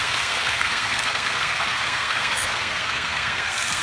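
Steady rushing background noise, like running water or wind, with no distinct events.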